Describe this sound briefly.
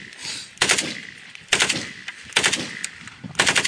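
Automatic gunfire fired close by in short bursts.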